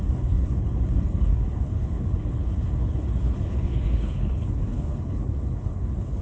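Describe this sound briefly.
Car driving on a highway, heard from inside the cabin.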